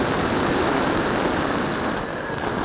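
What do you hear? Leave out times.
Steady air rushing past an RC foam plane's onboard camera in flight.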